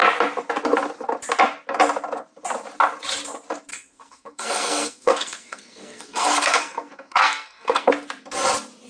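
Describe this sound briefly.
Larch boards being handled and fitted: repeated wooden knocks, clatter and rubbing.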